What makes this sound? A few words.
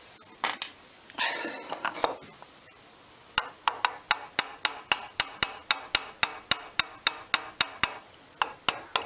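hammer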